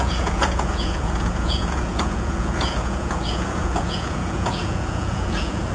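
Steady low rumble with a short high chirp repeating about every two-thirds of a second and a few sharp clicks, the clicks fitting a wrench working the fuel tank's mounting bolt.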